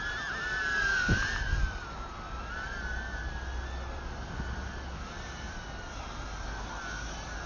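A JJRC H36 mini quadcopter's tiny coreless brushed motors and propellers whining in flight at a high pitch. Several close tones waver up and down with the throttle. A short low thump comes about a second in, and a low rumble runs underneath.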